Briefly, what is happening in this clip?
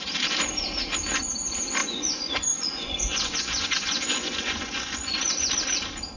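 A small songbird singing.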